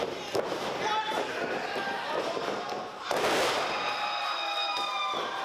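Wrestlers' bodies slapping and thudding against each other and the ring mat, with a small crowd shouting and cheering throughout. A loud crash comes about three seconds in.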